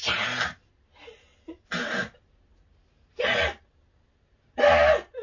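Four short, loud vocal bursts from a person, about one and a half seconds apart, the last the loudest, sounding like sneezes or coughs let out at close range.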